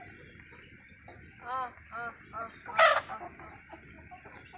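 Chickens clucking: three short calls that rise and fall in pitch about one and a half seconds in, followed by a loud, harsh squawk.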